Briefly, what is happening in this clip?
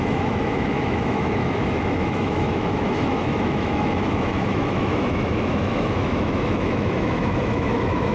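Inside an R179 subway car running at speed through a tunnel.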